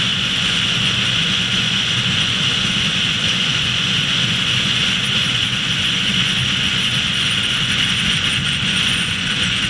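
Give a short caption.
Steady rush of wind and road noise from a car cruising at highway speed, with wind pressing on a microphone mounted outside the car.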